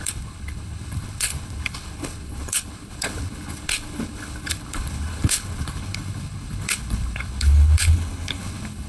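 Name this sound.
car door handle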